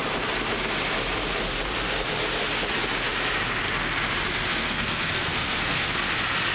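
Ryko SoftGloss XS 2.0 rollover car wash working over the car, heard from inside the cabin: water spraying onto the body and glass while the cloth brushes slap against the car, a loud, steady rush of noise.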